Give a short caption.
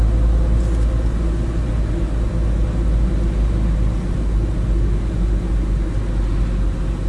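Steady road and engine rumble of a car heard from inside the cabin while driving.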